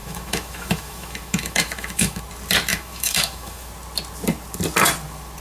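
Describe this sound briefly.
Metal pry tool and tweezers clicking and scraping against a smartphone's frame and small parts as the charging-port board is pried off its adhesive.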